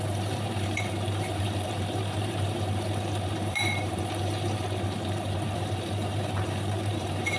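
Breaded chicken skin deep-frying in a pan of hot oil, a steady sizzling and bubbling over a low hum. Three light clinks cut through it, the loudest about three and a half seconds in.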